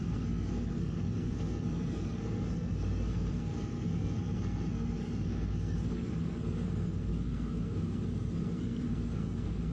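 Passenger ferry's engines running with a steady low drone, heard from the open-sided deck, with a thin whine that stops about two-thirds of the way through.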